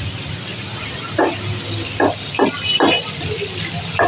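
About five short wooden knocks at uneven intervals from a thick wooden kitchen pestle being struck and worked, over a steady low background hum.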